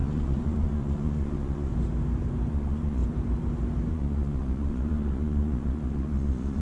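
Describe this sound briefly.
DART Kinki Sharyo light rail train running past on the adjacent track.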